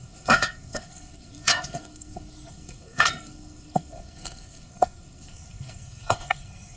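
Sharp chops of a heavy blade cutting through goat leg bone on a wooden chopping board: about five separate strikes, irregularly spaced, each a second or more apart.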